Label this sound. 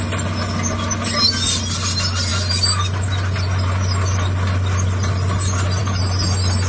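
bulldozer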